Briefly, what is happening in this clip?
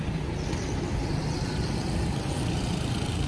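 Go-kart engines running on the track, a steady drone.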